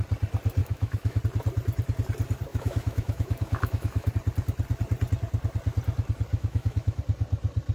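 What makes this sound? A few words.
motorcycle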